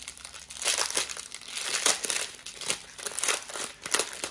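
Clear plastic zip-lock bag crinkling as it is handled, in irregular bursts of crackling.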